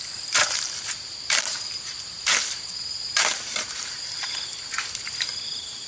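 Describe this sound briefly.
Hoe chopping into wet, waterlogged mud with squelching.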